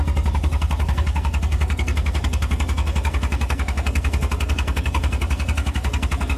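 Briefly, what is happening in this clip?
A boat's engine running steadily under way, a rapid, even beat of low pulses.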